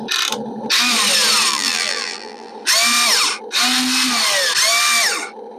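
Electric drive and pump motors of radio-controlled construction models running, with whines that rise and fall in pitch, about once a second from about three seconds in, over a steady hum.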